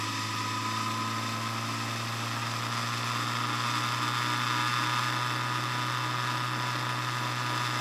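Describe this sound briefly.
Vehicle engine running steadily at cruising speed, with tyre and road noise. The drone holds an even pitch, drifting only slightly.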